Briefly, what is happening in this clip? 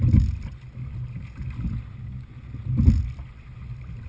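A sculled open-water rowing boat, a Little River Marine Heritage 18, under steady rowing.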